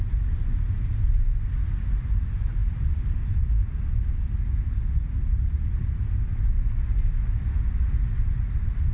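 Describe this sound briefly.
Steady deep rumble of the ferry MV Armorique under way, heard from its open deck, with wind on the microphone.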